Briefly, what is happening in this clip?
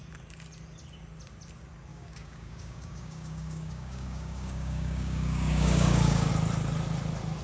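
Motor vehicles passing on the road.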